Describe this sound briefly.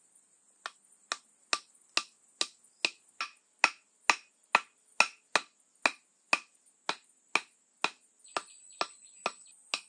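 Wooden club driving thin bamboo stakes into the ground.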